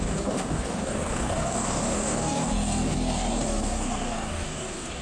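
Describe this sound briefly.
Diesel engine of a John Deere 5530 tractor carrying a Dasmesh 912 combine harvester, running steadily.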